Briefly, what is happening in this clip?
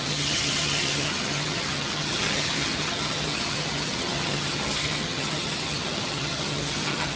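Beef-feet vacuum conveying line running: a steady, loud rush of air through the stainless pipework over a constant low hum.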